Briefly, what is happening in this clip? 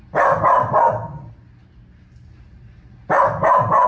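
Dog barking at a wolf on the television.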